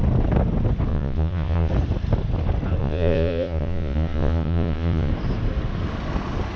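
Wind buffeting the microphone of a rider on a moving Suzuki scooter, over the scooter's engine and tyre noise. A short steady tone sounds once, about three seconds in.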